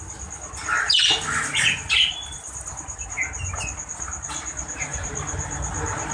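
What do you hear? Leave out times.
Exhibition budgerigars squawking and chirping in short harsh bursts, several quick calls to a burst.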